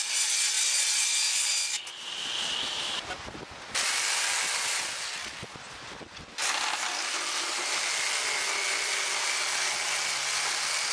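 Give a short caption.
Corded handheld power saw cutting through a wooden cabinet door frame, a rasping cut with a steady high whine, in four long runs with brief stops between them.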